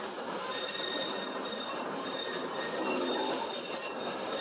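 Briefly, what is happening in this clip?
A 1950s Class 101 diesel multiple unit passes close by, its underfloor diesel engines running under load in a steady loud rumble. High thin squealing tones come and go above it, typical of wheels squealing as the train takes the curve.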